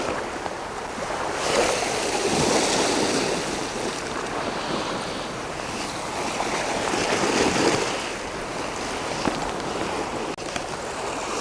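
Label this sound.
ocean waves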